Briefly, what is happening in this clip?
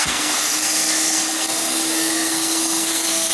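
Carpet extraction machine's vacuum motor running with a steady hum.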